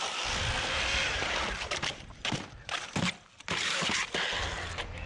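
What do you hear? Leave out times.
Traxxas Sledge 1/8-scale RC monster truck running on 8S, its Spektrum 1250 kV brushless motor and drivetrain whining as it speeds across asphalt.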